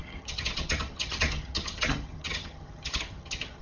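Typing on a computer keyboard: a quick, irregular run of key clicks starting about half a second in.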